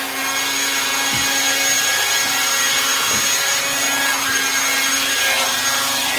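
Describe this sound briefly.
Numatic Henry HVR200 vacuum cleaner running on its 620 W single-speed motor, pushed over carpet with an Airobrush turbo head.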